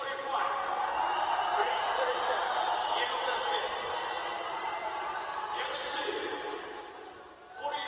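A man's voice announcing over an arena public-address system, echoing and indistinct, reading out the judges' scores.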